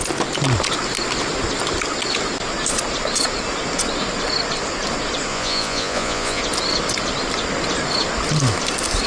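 Grilled crab shells cracking and crunching between fingers and teeth, a run of irregular sharp clicks and crackles. A steady high insect drone carries on underneath.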